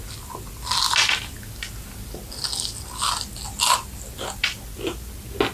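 A person chewing crispy fried chicken (KFC parmesan truffle chicken): faint crunches of the breaded skin, the loudest about half a second in, then smaller ones every half second or so.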